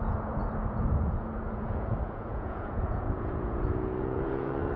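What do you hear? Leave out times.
Distant outdoor rumble of rail and road traffic.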